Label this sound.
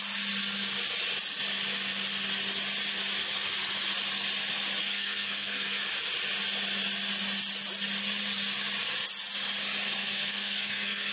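CNC router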